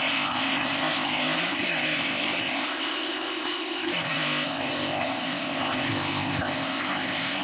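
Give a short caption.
Stihl MS 880 two-stroke chainsaw, on a 105 cm bar with 3/8 chain, running under load as it rips along an oak log in a chainsaw mill, its pitch wavering with the load.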